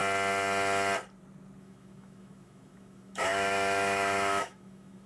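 Hakko 808 desoldering gun's vacuum pump buzzing twice, about a second each, as its trigger is pulled to suck molten solder off a capacitor lead on a circuit board.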